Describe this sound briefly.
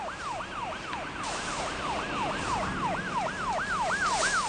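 Siren in a fast yelp pattern.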